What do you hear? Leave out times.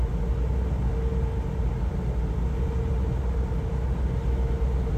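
Cabin noise of a 1995 Land Rover Discovery driving at highway speed on a wet road: the 200Tdi turbo-diesel's steady drone and tyre and road rumble, with a steady whine over it.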